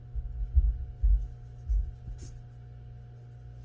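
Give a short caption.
Handling noise from working a cotton crochet piece and its yarn tail: a series of low dull bumps as the hands pull the yarn through the stitches with a needle.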